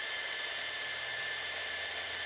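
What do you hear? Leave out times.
Power tools grinding and sanding a steel axe head in several stretches.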